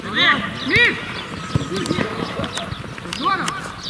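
Footballers calling out to each other on the pitch: three short shouted calls about half a second, one second and three and a half seconds in, with scattered light knocks from play on the grass.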